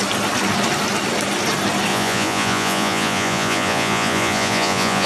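Steady rushing sound of water.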